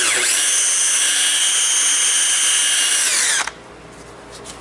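Power drill spinning a 3M Trizact 3000-grit sanding disc against a plastic headlight lens, wet-sanding it. The motor whine rises as it spins up, runs steady, and stops suddenly about three and a half seconds in.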